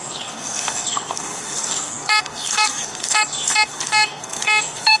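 Fisher F44 metal detector's speaker sounding repeated short target beeps, all at the same pitch, about two a second, starting about two seconds in as the coil sweeps back and forth over a nickel.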